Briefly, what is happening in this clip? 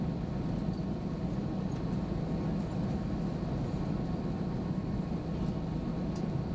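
Steady cabin noise inside an Airbus A321 airliner: a constant low drone from the engines under a rush of air, with no change in level.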